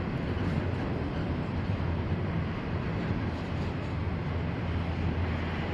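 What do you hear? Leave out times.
Union Pacific double-stack intermodal freight cars rolling past, a steady rumble of steel wheels on rail.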